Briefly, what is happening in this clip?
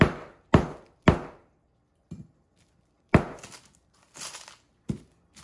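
A hard sugar loaf pounded with the butt of a large kitchen knife's handle on a countertop: a series of sharp knocking blows at irregular intervals. Softer knocks come first.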